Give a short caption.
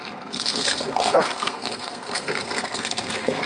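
Choppy lake water lapping and splashing against a rocky shoreline in strong wind.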